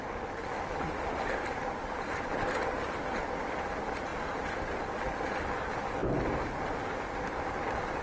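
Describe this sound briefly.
Steady rolling noise of a bicycle riding over a brick-paved street.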